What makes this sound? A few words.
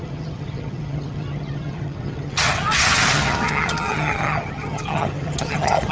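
starting gate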